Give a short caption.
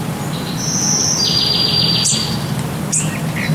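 Birdsong ambience.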